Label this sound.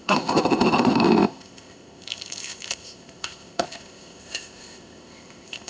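mixing bowl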